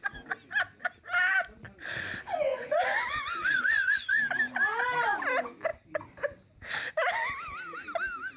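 A person laughing hard in high-pitched, wavering fits, with short gaps for breath between them.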